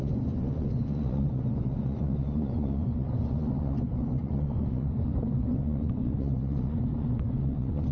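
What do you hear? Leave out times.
A vehicle driving over a gravel and dirt road: the steady low rumble of its engine and tyres.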